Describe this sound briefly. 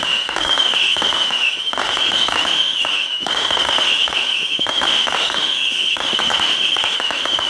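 Saturn missile battery firing whistling rockets one right after another: a continuous, wavering high whistle with rapid crackling pops throughout.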